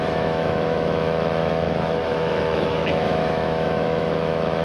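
A steady, unbroken motor drone with a constant hum.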